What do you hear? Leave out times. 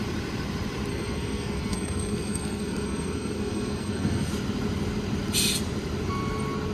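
Ambulance engine running at low speed as the vehicle manoeuvres.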